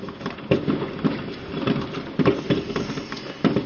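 Fireworks going off around the neighbourhood: an irregular run of muffled bangs and pops, several a second, overlapping one another.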